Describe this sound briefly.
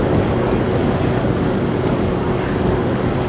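Hong Kong double-decker electric tram heard from aboard: a steady running rumble with a constant hum over it.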